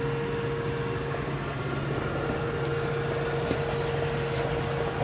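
A steady low hum holding two tones, with a few faint clicks and knocks.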